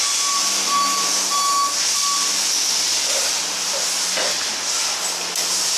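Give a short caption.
Bendi BE420 electric articulated forklift manoeuvring.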